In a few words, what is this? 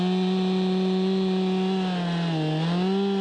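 chainsaw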